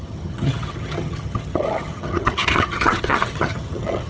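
Paper pages of a large hardcover picture book being turned and handled: a series of short rustles and crinkles, busiest in the second half.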